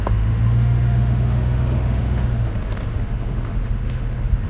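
A vehicle engine running at a steady pitch, with a few light clicks and rattles over it.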